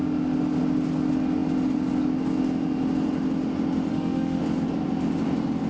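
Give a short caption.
Scania L94UB CNG city bus engine and drivetrain running steadily under way, with road noise, heard from inside the passenger cabin.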